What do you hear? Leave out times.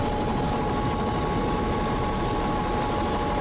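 Helicopter turbine engine and rotor running at ground idle, heard from inside the cabin: a steady, loud dense rumble with a constant high whine over it.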